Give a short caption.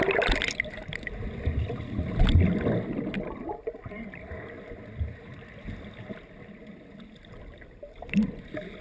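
Underwater water noise heard through a GoPro's waterproof dive housing while snorkelling.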